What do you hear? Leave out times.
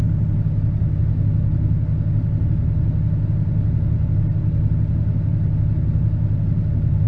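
Ford 7840 tractor's diesel engine running steadily, heard from inside the cab while it drives slowly.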